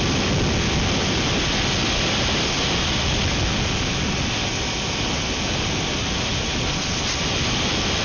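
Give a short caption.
Loud, steady rush of wind and propeller noise on a Mini Skywalker model airplane's onboard camera microphone in flight.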